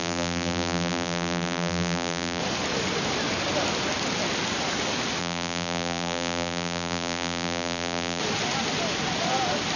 Plaza de Armas de Lima, Perú. Main square
Lima District, Peru, 18 July 2011